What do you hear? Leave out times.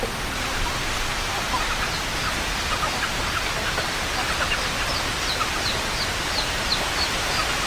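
Chickens clucking faintly over outdoor background noise.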